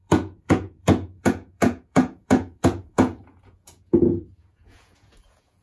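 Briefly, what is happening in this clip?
Hand tools cutting into the hardwood block of a banjo neck heel.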